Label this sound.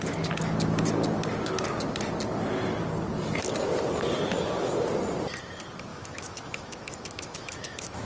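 spray bottle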